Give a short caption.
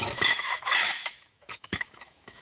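Repeated sharp metallic clinks in short bursts from a hand-held slide-hammer spike tool being worked into the ground.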